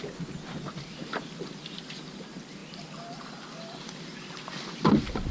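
Mostly quiet, with a few faint short chirps from a bird about three seconds in, then one sudden loud thump near the end.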